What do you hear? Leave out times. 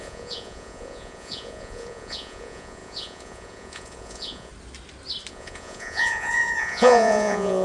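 Birds calling.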